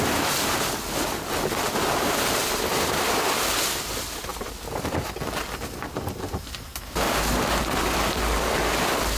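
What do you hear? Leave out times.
Fresh-picked tea leaves, a plastic woven sack and a tarp rustling loudly as the leaves are spread out by hand and poured from the sack onto a pile. The rustling comes in waves with brief pauses.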